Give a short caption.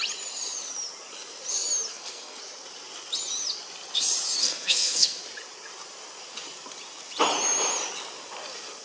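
Baby long-tailed macaque giving repeated high-pitched squeaks that slide up and down in pitch, broken by a few harsher, scratchier squeals.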